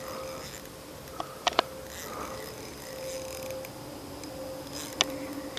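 Spinning reel worked while playing a hooked fish: a faint steady whir with a few sharp clicks, the loudest a pair about one and a half seconds in.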